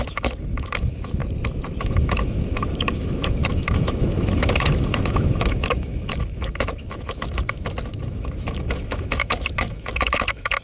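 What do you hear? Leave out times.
Downhill mountain bike riding fast down a dirt trail.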